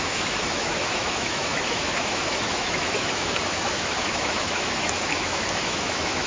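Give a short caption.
A small forest brook rushing over riffles and small cascades, a steady rush of water.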